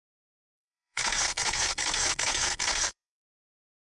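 A rapid run of sharp clicks, about four a second, starting about a second in and stopping abruptly after about two seconds.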